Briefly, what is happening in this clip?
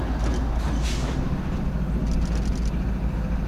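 Freight train cars rolling past.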